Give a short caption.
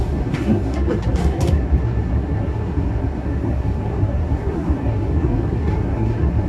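A tram running along its track, heard from inside the car.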